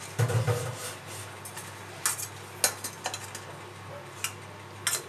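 Metal spatula clinking and scraping against a perforated stainless-steel steamer plate: a cluster of light knocks in the first second, then scattered single clinks. A faint steady low hum runs underneath.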